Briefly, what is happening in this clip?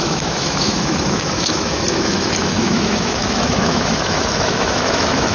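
Risotto simmering and sizzling in stock in a cast-iron skillet over a wood fire, stirred with a wooden spoon, with scattered sharp clicks.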